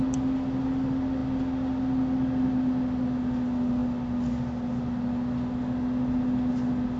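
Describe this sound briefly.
A steady low hum at one unchanging pitch.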